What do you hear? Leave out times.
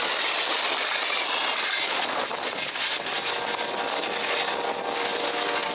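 Amtrak passenger train passing close by at speed.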